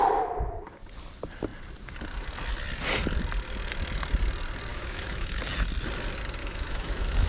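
Mountain bike riding down a rough, rooty, rocky trail: the tyres roll over roots and rocks while the bike rattles and clicks. Rolling and wind noise grow steadily louder toward the end as the bike picks up speed.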